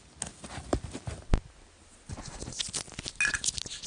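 Wired earbuds and their cord being handled close to the phone's microphone: scattered rustles and small clicks, with one loud sharp pop about one and a half seconds in that fades away slowly.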